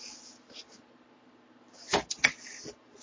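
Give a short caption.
A white cardboard mailer box being opened by hand. Faint sliding and rustling come first.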